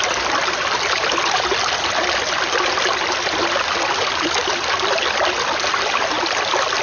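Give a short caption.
A shallow rocky stream rushing and splashing over and between stones close by, a steady, even water noise.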